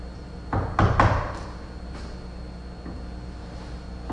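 Chisel struck with a mallet, chopping waste out of a dado in a board: three quick knocks about a second in and another near the end.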